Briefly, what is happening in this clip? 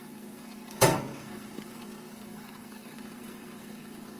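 Knife clicking and knocking on a plastic cutting board as raw surf clam meat is sliced.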